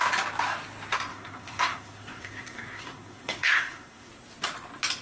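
Hard plastic toy motorhome clicking and clattering as its hinged sides are pulled open and its pieces handled on a wooden floor: scattered short knocks, a cluster near the start and the loudest about three and a half seconds in.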